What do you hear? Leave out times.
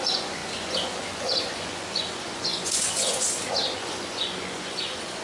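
Small birds chirping.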